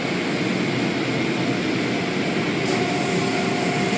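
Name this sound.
machinery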